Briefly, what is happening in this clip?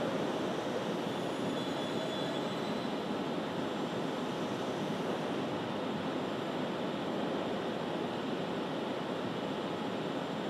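Steady, even rushing machinery noise of a panel-processing hall.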